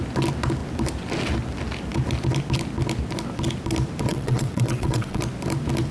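Close-miked ASMR handling sounds: fingers and a small tool making irregular soft clicks and taps, several a second, over a low rumble.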